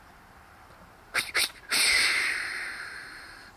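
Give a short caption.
Two sharp clicks.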